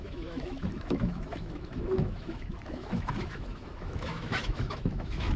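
Wind buffeting the microphone and water sloshing against a drifting boat's hull, with scattered small knocks and clicks.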